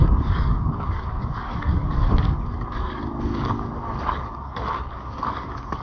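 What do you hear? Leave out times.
Wind buffeting the microphone in an uneven low rumble, with light scuffs and ticks of footsteps and brush while walking along a sandy desert trail.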